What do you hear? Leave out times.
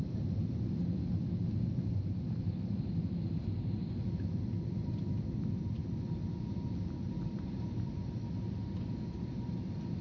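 Airliner cabin noise on the descent into landing: a steady low rumble of engines and airflow heard through the cabin, with a faint thin whine over it for a while.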